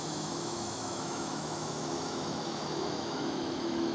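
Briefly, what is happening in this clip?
A steady, high-pitched insect chorus fills the air.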